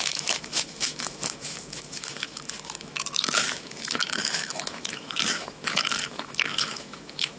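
Gum chewing close to a microphone: irregular wet mouth smacks and clicks, several a second.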